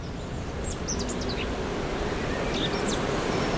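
Birds chirping in two short bursts, about half a second in and again about two and a half seconds in, over a steady low rumble of wind noise on the microphone.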